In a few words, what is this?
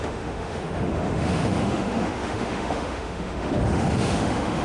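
wind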